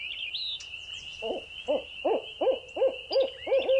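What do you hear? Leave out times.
A steady high tone with scattered songbird chirps.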